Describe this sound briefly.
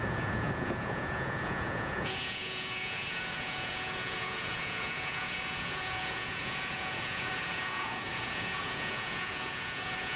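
Machinery of a steam-powered sawmill running, with a steady high whine over a loud clatter.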